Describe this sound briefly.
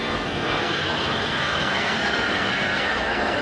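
Airbus A320 jet engines at takeoff power.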